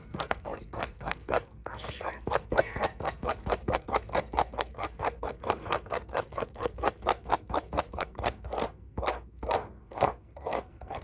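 Fingertips tapping and scratching quickly on the recording phone right by its microphone: an even run of about five sharp taps a second, with a brief pause about one and a half seconds in.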